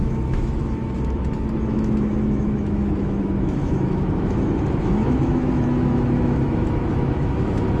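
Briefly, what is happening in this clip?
Scania K360IB bus's DC13 inline-six diesel engine under way.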